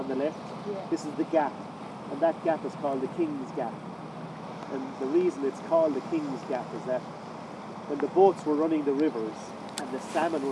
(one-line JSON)
{"title": "Ballynaraha, Co. Tipperary, Ireland - Ralph Boat Trip", "date": "2014-03-31 12:45:00", "description": "Sounding Lines\nby artists Claire Halpin and Maree Hensey", "latitude": "52.36", "longitude": "-7.56", "altitude": "14", "timezone": "Europe/Dublin"}